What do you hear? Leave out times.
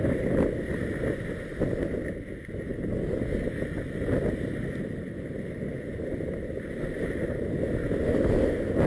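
Wind buffeting the microphone and skis scraping over snow as the person filming skis downhill.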